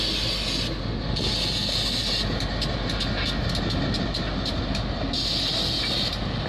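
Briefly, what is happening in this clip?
Diesel switcher locomotives running as they move slowly along the track, a steady low engine rumble with a hiss that comes and goes several times.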